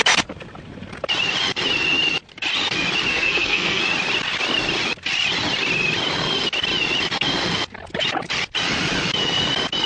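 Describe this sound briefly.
Cordless power tool buffing scuffed paint on a car's front bumper.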